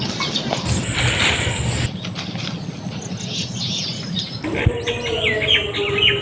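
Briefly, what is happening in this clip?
Leaves and vines rustling as ridge gourds are pulled and snapped off by hand.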